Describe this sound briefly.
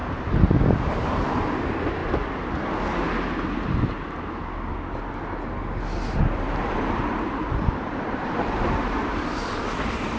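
Road traffic passing close by, cars going past one after another in a steady wash of tyre and engine noise.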